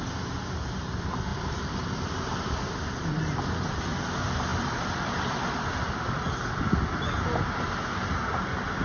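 Steady rumble of tyres and engine heard inside the cabin of a moving car.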